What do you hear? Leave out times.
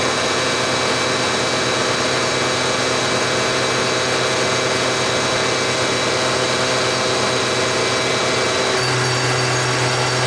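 Bacharach diesel injection pump test stand running steadily, spinning a Cummins VE rotary injection pump that feeds test injectors.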